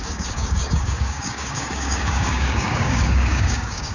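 Hand wet-sanding a plastic headlight lens with the coarser green side of a sanding pad: a steady rough rubbing that swells in the middle and eases off near the end, over a low rumble.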